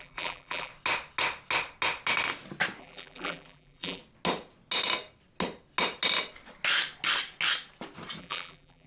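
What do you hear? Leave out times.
A blacksmith's hand hammer striking a red-hot iron bar on an anvil, bending and straightening it over the horn and face.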